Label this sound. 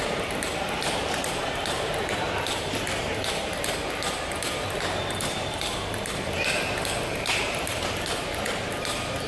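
table tennis ball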